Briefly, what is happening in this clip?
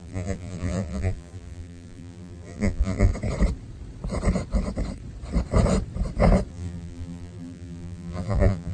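Fountain pen's fine #6 steel nib writing on paper: faint, irregular scratchy strokes in short clusters, one cluster per word, with brief pauses between.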